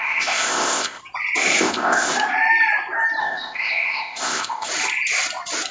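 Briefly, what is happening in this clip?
Airbrush spraying acrylic paint in short hissing bursts, several times.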